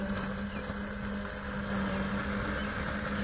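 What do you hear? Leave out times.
Mammotion Luba 2 AWD battery-electric robotic lawn mower running as it mows: a super quiet, steady electric hum on one even tone.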